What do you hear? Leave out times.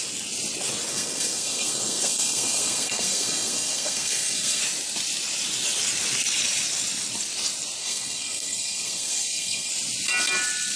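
Bacon and eggs frying in a cold-handle skillet, a steady sizzle with a light crackle.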